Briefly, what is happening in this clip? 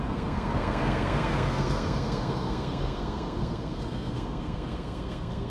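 A vehicle passing by.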